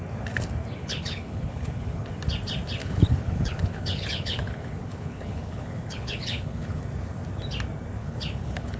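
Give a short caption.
Sparrows chirping in short, high notes scattered throughout, over a low steady rumble.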